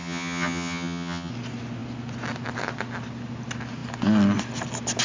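Paper handling of a printed rule book: a few faint crackles and clicks, with a page turned about four and a half seconds in, over a steady low hum. A short hum of voice comes about three and a half seconds in.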